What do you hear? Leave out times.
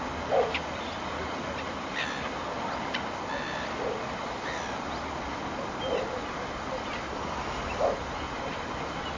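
Scattered short calls from wetland birds over a steady background hiss.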